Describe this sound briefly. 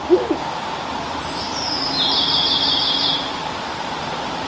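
Great horned owl hooting.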